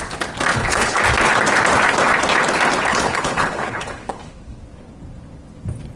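Audience applauding. The clapping swells quickly and dies away about four seconds in.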